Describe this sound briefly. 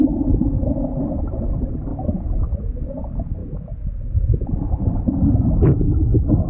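Water noise heard from underwater: a continuous muffled low rumble and sloshing, swelling now and then.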